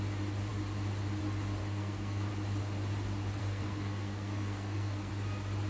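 Steady low electrical hum with a faint even hiss.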